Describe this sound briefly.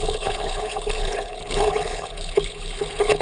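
Mountain bike rolling over a rocky creek bed, heard through a handlebar-mounted GoPro: continuous rattling and knocking of the bike and camera mount over the rock, mixed with tyre noise.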